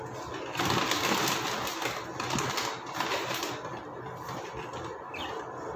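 Handling noises close to the microphone: a plastic bag rustling and crinkling, loudest in the first half, then small clicks and knocks as a camera on a tripod is adjusted.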